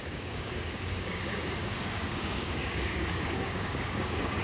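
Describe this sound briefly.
Loaded freight cars of a trash train rolling past on steel rails: a steady rumble of wheels on track, with a thin, high-pitched wheel squeal that comes and goes.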